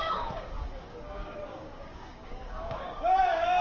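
Shouting voices on the football pitch. Near the end comes one long, high-pitched shout that rises and falls.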